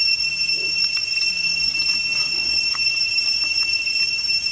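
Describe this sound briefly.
Cicadas droning in the forest canopy: a loud, steady, high-pitched whine that holds unchanged throughout.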